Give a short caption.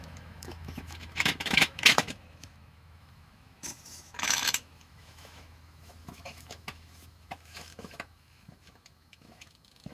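Scattered clicks, scrapes and rattles as a truck cab is jacked back down onto its new body mounts.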